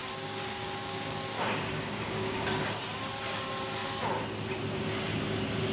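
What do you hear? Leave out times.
Robotic arc welder welding chain.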